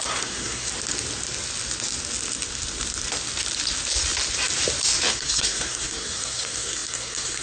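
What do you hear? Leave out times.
Skewered chicken wings sizzling over charcoal in a shichirin grill, with a steady hiss and scattered sharp pops and crackles.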